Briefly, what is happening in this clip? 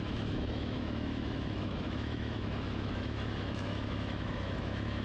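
Motocross bike engines racing, revving up and down repeatedly, over a steady din of engine noise.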